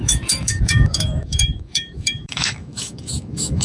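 Quick light metallic clinks from small steel pieces, each with a short ringing, about a dozen in the first two and a half seconds. A run of short hissing scrapes follows.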